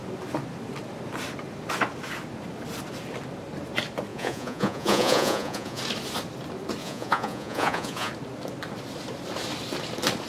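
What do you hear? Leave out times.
Paper and card pieces rustling and crinkling as they are sorted through by hand, in irregular handfuls, with scattered light clicks and taps.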